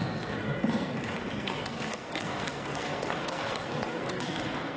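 Table tennis balls clicking irregularly off bats and tables, from the near table and neighbouring ones in the same hall.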